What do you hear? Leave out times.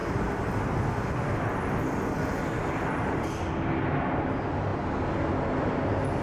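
Jet engines of a Boeing 757 freighter at takeoff power during its takeoff roll: a loud, steady roar.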